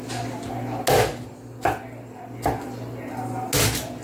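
Chinese cleaver chopping through a boiled whole chicken on a thick wooden chopping board: two heavy chops, about a second in and near the end, with two lighter knocks between them.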